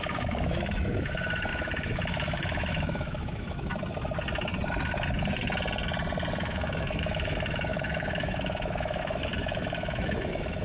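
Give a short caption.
A small fishing boat's outboard motor running steadily while under way, with water rushing past the hull.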